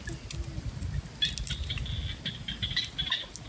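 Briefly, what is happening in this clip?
Thin plastic bag crinkling and rustling as it is handled in shallow water, with splashing and trickling water in bursts, over a low rumble.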